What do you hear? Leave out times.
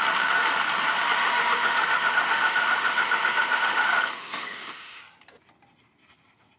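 Light metal clicks and taps of hand tools on the transmission cooler line fittings.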